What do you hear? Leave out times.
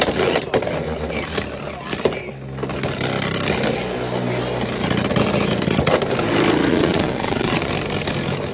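Two Beyblade Burst spinning tops whirring and scraping on a plastic stadium floor, with frequent sharp clicks as they strike each other.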